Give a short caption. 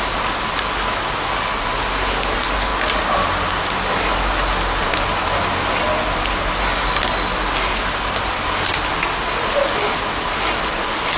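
Irregular small clicks and ticks of wooden craft sticks and a rubber band being handled and wound around them, over a steady background hiss.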